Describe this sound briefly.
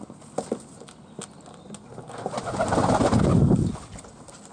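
Fantail pigeons cooing, with wings flapping and water splashing as they bathe in a tub of water; the sounds come and go in bursts.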